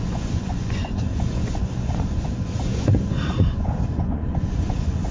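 Steady low rumble of strong wind buffeting the car, with a faint rapid ticking about five times a second.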